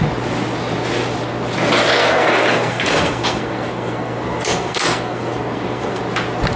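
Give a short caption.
Sliding glass patio door unlatched with a sharp click and rolled open along its track.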